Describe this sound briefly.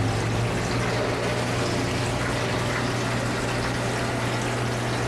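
Aquarium water trickling and splashing from a filter return into the tank, with a steady low pump hum underneath.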